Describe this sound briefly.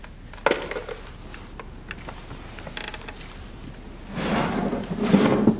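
A wooden cabinet being handled.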